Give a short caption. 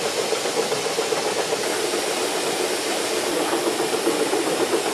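Bottle filling and capping line machinery running.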